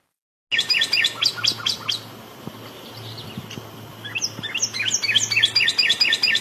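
Northern cardinal singing: a quick run of repeated down-slurred whistles starting about half a second in, then after a short lull a second, longer run of the same notes.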